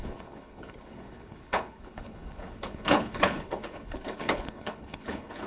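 Plastic back panel of a Maytag freezer section being pushed and worked into place over the evaporator: a series of knocks, clicks and rubbing of plastic on plastic, busiest about three to five seconds in.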